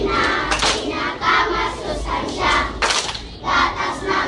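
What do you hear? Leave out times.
Many children's voices shouting and singing along together, loud and overlapping.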